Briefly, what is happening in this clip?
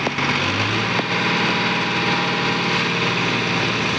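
Diesel engines of two Farmtrac tractors running hard as one tows the other, stuck in deep mud with a rotavator attached, on a chain.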